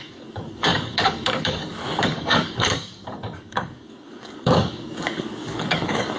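Irregular metallic clicks and clanks as a coil torsion spring is worked onto a snowmobile rear suspension skid, with a single heavier knock about four and a half seconds in.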